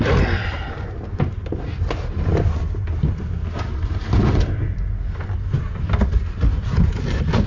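Cardboard boxes and plastic air-pillow packing rustling and scraping as a parts box is lifted out of a larger shipping box, with light thumps of cardboard being handled and a sharper knock near the end.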